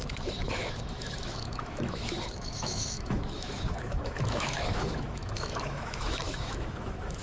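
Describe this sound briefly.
Spinning reel being cranked in against a hooked fish on a light-jigging rod, its handle and gearing giving scattered clicks, over a steady low rumble of wind and sea against the boat.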